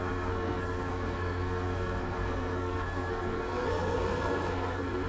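Steady hiss with a low electrical hum and a faint high whine, unchanging throughout; a soft swell of noise comes about three and a half seconds in.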